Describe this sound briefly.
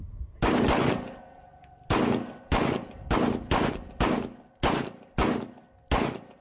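Two pistols fired one-handed, about ten sharp shots in all.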